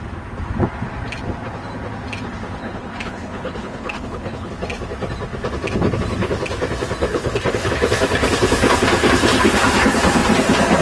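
Steam locomotive hauling a train of coaches as it comes up and passes close by. Its regular exhaust beats and the running of the train grow steadily louder from about five and a half seconds in, the loudest part coming as it goes past.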